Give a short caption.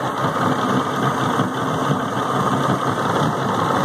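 Yamaha outboard engine idling steadily in a flush trough, its lower unit churning foamy water. It is pumping a Dawn-and-vinegar mix through its cooling passages to clean out corrosion.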